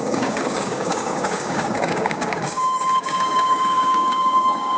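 Quarter-scale Bagnall 0-4-0 saddle-tank miniature steam locomotive moving off, its running gear and the track giving a clicking rattle. About three seconds in, a steady high whistle sounds for roughly two seconds and then stops.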